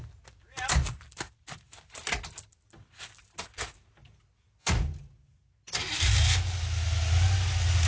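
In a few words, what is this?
car engine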